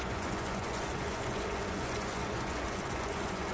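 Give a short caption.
Fish fillets frying on foil in a covered pan: a steady sizzle over a low hum.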